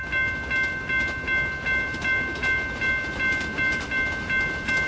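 Railroad crossing warning bell ringing repeatedly, a little under three dings a second, while a train rolls through the crossing with a steady rumble.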